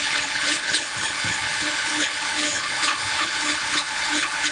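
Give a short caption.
Small handheld rotary tool (Dremel-type) spinning a small disc wheel against a sculpture's surface to clean off dirt and grime: a steady high-pitched motor whine with a gritty grinding hiss.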